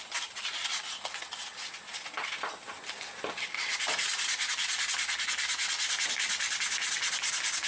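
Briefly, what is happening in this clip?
Hand sanding a small wooden swimbait body with sandpaper: runs of quick back-and-forth rubbing strokes.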